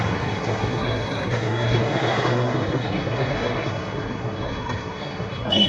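Road traffic noise: vehicle engines running with a steady low hum. Near the end a vehicle horn sounds briefly.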